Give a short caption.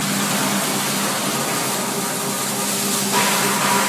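Bakery spiral dough mixer running with dough in its stainless steel bowl: a steady motor hum under a hiss.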